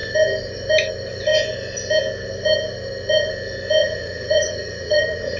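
ICU bedside monitoring equipment beeping in a fast, even rhythm, about two and a half beeps a second, over a steady high whine. Two brief clicks, about a second in and near the end.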